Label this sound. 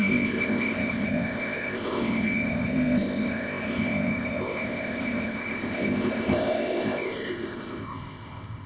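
vacuum cleaner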